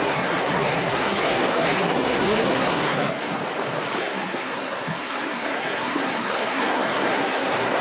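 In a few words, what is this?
ocean waves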